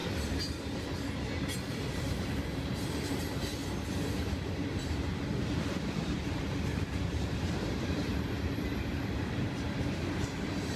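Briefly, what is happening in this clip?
Florida East Coast diesel freight locomotives approaching with three air-horn blasts for the grade crossing.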